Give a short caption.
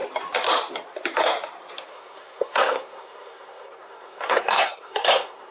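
A run of irregular sharp clinks and clatters of hard objects knocking together.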